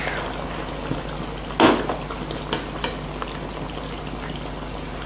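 Metal ladle stirring a large pot of simmering beef curry gravy, with one sharp clink of ladle against pot about two seconds in and a couple of lighter knocks after.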